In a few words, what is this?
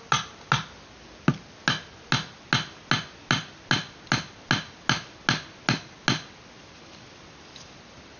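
machete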